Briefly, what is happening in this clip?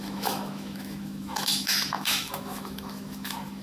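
Small plastic phone parts being handled and pressed into place during reassembly: scattered clicks.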